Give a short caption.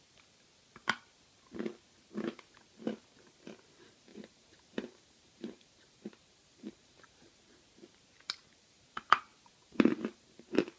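A person chewing a lump of Belgorod edible chalk.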